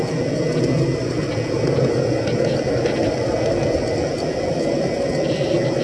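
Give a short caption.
Model train running steadily along the track, heard from a camera riding on it: a continuous whirring rumble from its motor and wheels on the rails.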